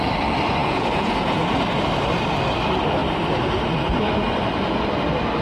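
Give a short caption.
Steady, dense din of a crowded exhibition hall: many voices and machine noise blended into one continuous rumble, with no single sound standing out.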